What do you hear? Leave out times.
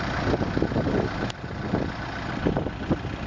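Volvo BL70 backhoe's 4.8 L diesel engine running.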